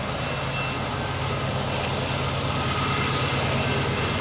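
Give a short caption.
Canadian Pacific freight train approaching behind its diesel locomotives: a low engine drone grows steadily louder.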